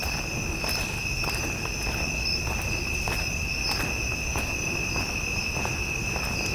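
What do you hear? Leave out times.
A steady chorus of night insects, an unbroken high trill at two pitches, with a person's footsteps ticking softly underneath at an even walking pace.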